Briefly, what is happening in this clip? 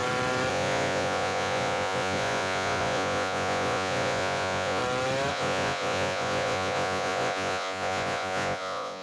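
Stihl chainsaw running at high revs cutting into the trunk of a matoa tree, its pitch wavering under load.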